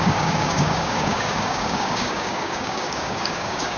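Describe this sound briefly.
Heavy rain falling, a steady hiss with scattered sharp clicks of drops landing close by.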